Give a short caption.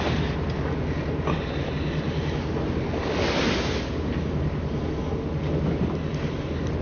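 Wind buffeting the microphone and sea noise around a boat, over the steady low drone of the party boat's engine.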